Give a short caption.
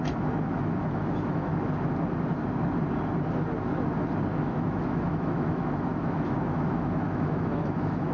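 Steady jet airliner cabin noise heard from a window seat: the even rushing of the engines and airflow past the fuselage, with a constant low hum underneath.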